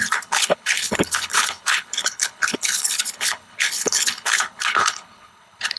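A deck of oracle cards being shuffled by hand: a quick run of papery flicks and clicks, ending with a sharper snap about four and a half seconds in.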